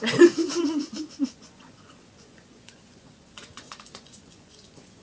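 A short burst of a person's voice in several quick pulses, the loudest sound, in the first second and a half, then a few faint, sharp clicks near the middle.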